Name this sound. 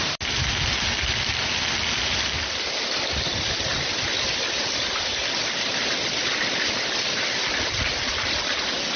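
rain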